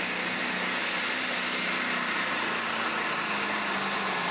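Diesel super stock pulling tractor running hard under load as it drags the weight sled: a steady, dense engine sound whose note drops a little near the end.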